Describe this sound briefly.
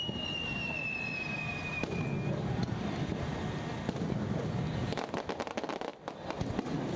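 Aerial firework shells bursting in a rapid, continuous barrage.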